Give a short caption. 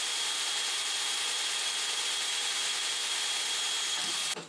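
Cordless DeWalt drill drilling holes through aluminium chequer plate. It starts with short stop-start trigger bursts.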